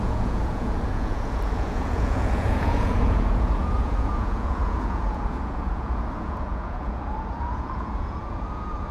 Brussels, Avenue Brugmann, Ambulance and tram 92 afterwards.